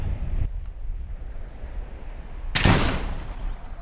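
A single pistol shot about three seconds in, from a flintlock pistol, over steady low wind and surf noise.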